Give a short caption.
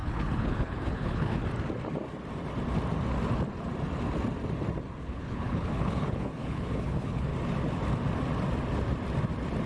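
Road and engine noise heard from inside a moving car, a steady dense rush with wind buffeting the microphone.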